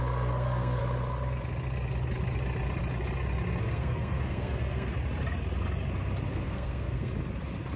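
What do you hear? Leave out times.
Diesel engines of a JCB 3DX backhoe loader and a Swaraj 742 XT tractor running steadily while the backhoe digs and loads mud into the tractor's trolley.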